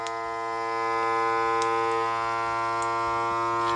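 SJÖBO vacuum sealer's pump running with a steady hum, drawing the air out of the bag. Its tone shifts a little lower about two seconds in, with a few faint ticks.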